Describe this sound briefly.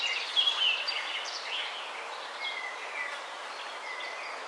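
Small birds chirping and singing over a steady faint hiss, with insects buzzing.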